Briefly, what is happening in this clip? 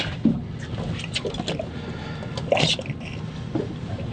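Water sloshing and slapping against a small boat's hull, over a low steady hum, with scattered short knocks as a freshly landed fluke is handled and unhooked.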